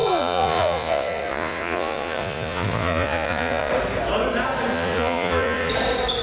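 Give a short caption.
Basketball game on a hardwood gym court: the ball bouncing in scattered thumps, sneakers squeaking in short high chirps, and indistinct shouts from players and onlookers.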